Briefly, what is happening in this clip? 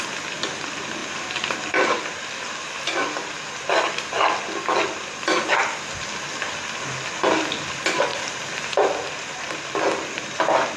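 Sliced onions sizzling in hot oil in a large metal pot, being fried until browned.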